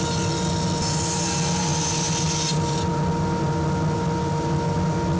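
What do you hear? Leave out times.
Bandsaw running with a steady hum while its blade cuts through rotten spalted maple. The hiss of cutting starts and stops several times.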